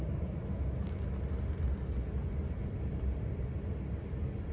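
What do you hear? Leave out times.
Boeing 787-8 takeoff heard from the cabin.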